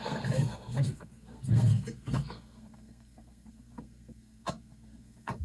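A few short, strained breaths and grunts from holding a 50-pound compound bow at full draw and letting it down, followed by a single light click about four and a half seconds in.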